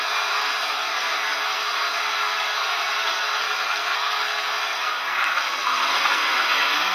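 Sound decoder in a model Class 55 Deltic locomotive playing the Deltic diesel engine sound through a small speaker, a hissy, steady running note. A little under five and a half seconds in it gets louder and a low engine note rises and then holds steady as the locomotive powers up to restart its train.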